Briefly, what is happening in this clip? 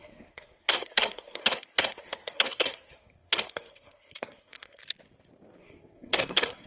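Beretta 92F 9mm pistol firing rapid shots, mostly in quick pairs.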